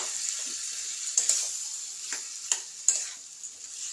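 Boiled potatoes frying in sizzling mustard oil in a kadai while a metal spatula stirs them and breaks them up, scraping and knocking against the pan several times.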